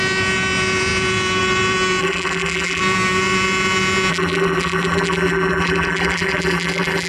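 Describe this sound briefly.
High-revving motors of racing RC boats running flat out, a steady high-pitched whine with slight wavers in pitch.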